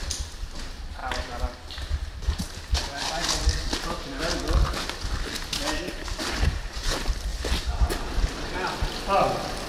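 Footsteps crunching on the gravel floor and splashing through shallow puddles of a brick railway tunnel, irregular steps with a low rumble, and indistinct voices now and then.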